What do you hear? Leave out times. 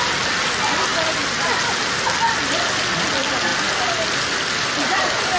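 Heavy monsoon rain pouring down steadily.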